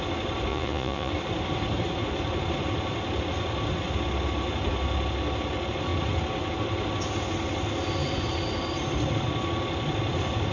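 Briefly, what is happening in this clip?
JR West KiHa 120 series diesel railcar running: a steady low rumble of the engine and wheels on the rails, with a few constant tones over it.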